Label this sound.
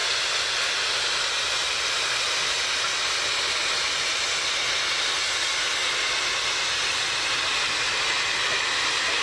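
steam locomotive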